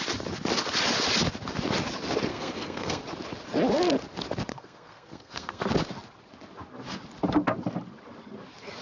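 Knocks, clatter and splashing from a wooden rowing boat being rowed, with oars working in the water. A short call is heard about three and a half seconds in, and there are sharper knocks near the end.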